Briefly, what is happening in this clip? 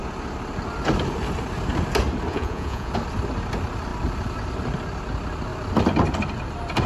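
A Mack LEU garbage truck's diesel engine running and revving under load, with repeated metal clanks and bangs as the Curotto-Can arm lifts and dumps carts.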